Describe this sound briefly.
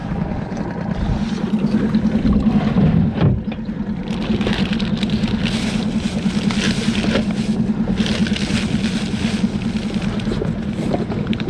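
Small outboard motor on a solo skiff running steadily.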